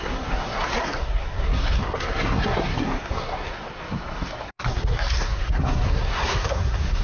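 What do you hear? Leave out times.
Double-bladed kayak paddle strokes dipping and splashing.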